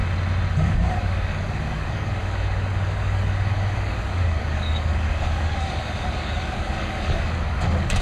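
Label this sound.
garbage truck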